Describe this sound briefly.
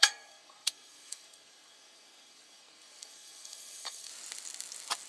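A plastic spatula knocking and scraping against a hot cast-iron skillet.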